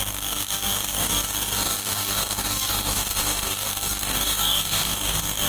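Steady electrical hum and hiss of the recording setup, with thin high-pitched whine tones that drop out about one and a half seconds in and return near the end.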